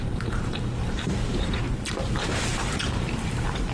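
Close-miked eating sounds: quiet chewing and biting with scattered small crunches and clicks, a slightly louder crunch about two seconds in.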